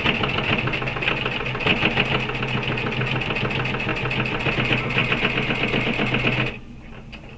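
Domestic electric sewing machine stitching a straight seam through several layers of bag fabric at a steady speed, its needle running with a rapid, even rhythm. It stops about six and a half seconds in, and a few light clicks follow.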